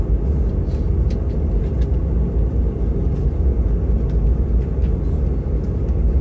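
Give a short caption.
Airbus A319 cabin noise: a steady low rumble of the engines and airframe, with a faint steady hum on top and a few light ticks.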